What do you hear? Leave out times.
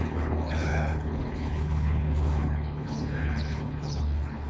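String trimmer (weed whacker) running steadily, a low even hum.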